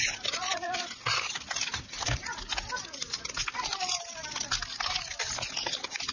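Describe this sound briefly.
Self-adhesive postage stamps peeled off a roll and pressed onto plastic bubble mailers: scattered quiet clicks, crinkles and taps of paper and plastic being handled.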